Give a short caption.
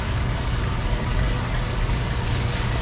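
Steady low rumble with an even hiss over it, the outdoor background noise of a store parking lot.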